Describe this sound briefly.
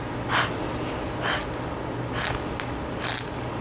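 Manual blood pressure cuff being inflated with its rubber hand bulb.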